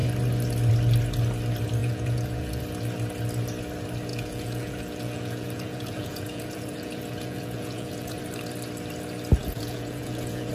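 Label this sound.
aquarium filter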